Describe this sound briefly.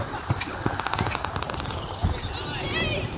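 Soft, faint hoofbeats of a pony trotting on a sand arena surface, heard as irregular low thuds.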